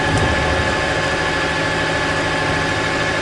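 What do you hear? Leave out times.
Manual milling machine running steadily, its 12 mm ball-nose end mill cutting a slot in a motorcycle brake disc.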